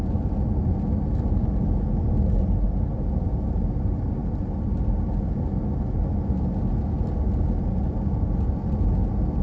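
Steady road and engine noise heard inside the cabin of a vehicle cruising along a paved highway, a constant low rumble with no changes.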